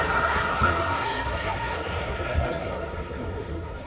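A basketball being dribbled on a gym court, a series of dull bounces, under general gym noise. A steady held tone sounds over it at the start and fades out within the first couple of seconds.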